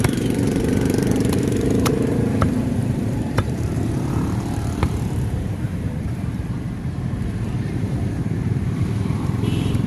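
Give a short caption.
Steady low rumble of motor traffic with voices in the background, and a few sharp knocks of a cleaver chopping fish on a wooden stump block.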